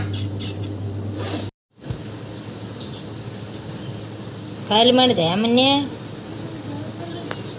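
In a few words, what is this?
insect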